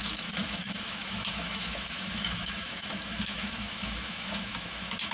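Bannock dough frying in oil in a saucepan: a steady sizzling hiss with scattered crackling pops, and a quick run of sharp clicks near the end.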